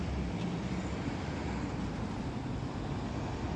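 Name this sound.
bus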